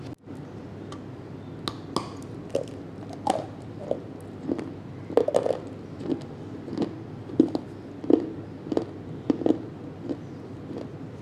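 Chewing and crunching a dry chunk of multani mitti (fuller's earth clay): short, sharp crunches about one to two a second, starting about two seconds in.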